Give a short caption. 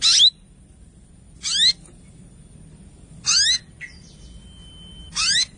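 Olive-backed sunbird calling.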